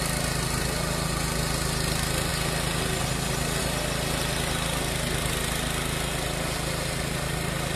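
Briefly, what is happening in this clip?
The Loncin 352 cc single-cylinder four-stroke engine of a walk-behind two-wheel tractor runs steadily under load while its twin-rotor mulcher cuts grass.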